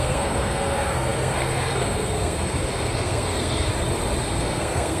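Boeing 777-300ER's GE90 turbofan engines running at approach power as the jet flares just before touchdown: a steady, even roar.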